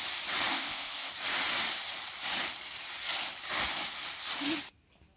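A steady hiss with faint crackles that cuts off abruptly about four and a half seconds in.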